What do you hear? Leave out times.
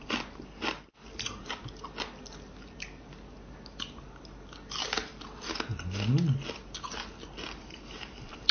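Close chewing and crisp crunching of raw food.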